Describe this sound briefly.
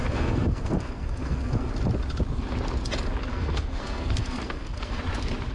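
Ragley Big Al hardtail mountain bike rolling down a dirt and stone trail: tyre noise on the loose surface with frequent short clicks and rattles from the bike over bumps, and wind buffeting the microphone throughout.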